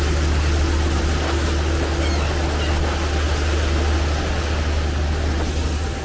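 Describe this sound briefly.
Tour boat under way.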